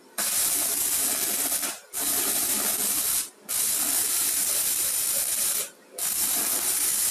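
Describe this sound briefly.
Stick-welding arc from a Mini 250 inverter stick welder burning a 2.5 mm electrode on a rusted steel plate. It makes a steady crackling hiss that cuts out briefly about a dozen times, each time starting again as the arc is struck anew.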